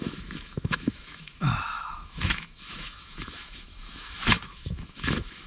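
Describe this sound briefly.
Folding camp chair being set up: sharp clicks and knocks of its pole frame snapping into the seat.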